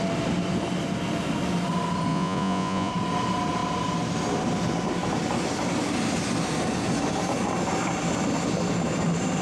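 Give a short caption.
JR West 500 Series shinkansen pulling away from the platform and accelerating past: a steady, loud rumble of wheels and running gear.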